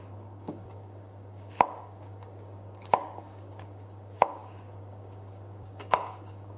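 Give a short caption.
Kitchen knife cutting broccoli on a wooden cutting board.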